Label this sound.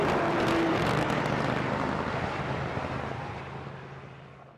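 drag boat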